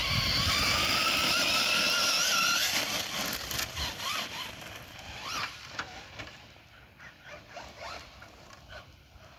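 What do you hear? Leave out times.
Traxxas Slash 4x4 RC truck running on a 3S LiPo battery: its electric motor whining under throttle over the crunch of tyres on gravel.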